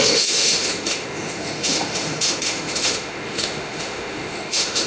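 Light kitchen handling noises: short scrapes and clicks of utensils. They are densest in the first second and then come at scattered moments, with no mixer motor running.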